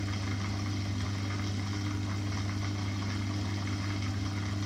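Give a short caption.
Aquarium filter pump humming steadily, with a faint even hiss of moving water.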